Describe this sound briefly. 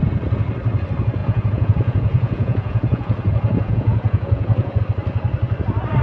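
Motorcycle engine running as the bike rides along, heard from the bike itself as a fast, even stream of firing pulses.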